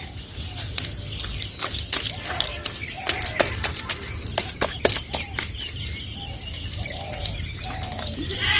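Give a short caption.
Hands patting and smoothing wet mud, a run of sharp wet pats and clicks.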